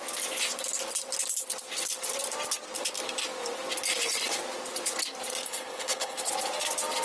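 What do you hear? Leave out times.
Sped-up handling noise of a plastic alarm clock being taken apart: dense, irregular clicks and rattles of plastic casing, circuit boards and small parts being pried and moved by hand and pliers, over a faint steady hum.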